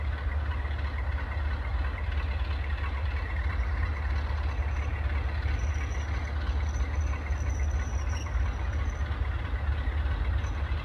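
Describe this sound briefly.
British Rail Class 46 diesel locomotive 46 034, its Sulzer 12LDA28 twelve-cylinder engine running with a steady low hum, working a 40-wagon freight train whose wagon brakes are pinned down for a steep descent. The rumble of the train grows slowly louder, with a faint high squeal now and then.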